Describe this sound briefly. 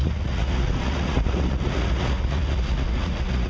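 Fishing boat's engine running steadily under way, with wind buffeting the microphone and the wake rushing past the hull.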